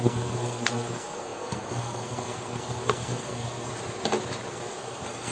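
Wooden spatula stirring chicken pieces in a metal pot, with a few light knocks against the pot, over a steady low hum from the cooktop that drops out briefly about one and a half seconds in.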